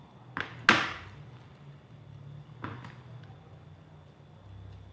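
Scissors snipping through a folded thin plastic bag: two sharp snips a little under a second in, the second one the loudest, then another fainter snip near three seconds.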